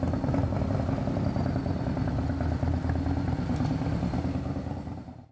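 Cruiser motorcycle engine running at low speed with a steady, fine pulsing beat; the sound fades out quickly near the end.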